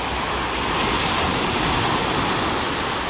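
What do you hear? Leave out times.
Small sea waves breaking and washing up a sandy beach, a steady surf hiss.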